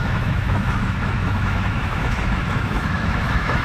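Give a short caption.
Pakistan Railways Awam Express passenger train passing close at speed. The diesel locomotive's heavy rumble builds and peaks as it goes by.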